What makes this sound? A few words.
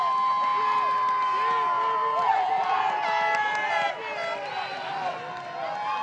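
crowd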